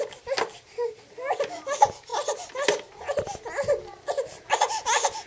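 Infant fussing in short, choppy sobbing cries, mixed with clicks and knocks of the swing's plastic tray being lowered and latched in place.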